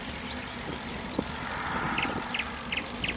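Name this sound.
bicycle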